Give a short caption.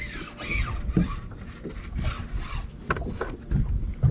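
Irregular knocks, thumps and scrapes on a bass boat's deck, with water lapping at the hull.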